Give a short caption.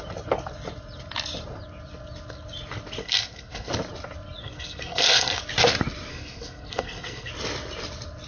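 Scattered, faint chirps from a buff-laced Polish chicken kept in the house, with a few sharp clicks.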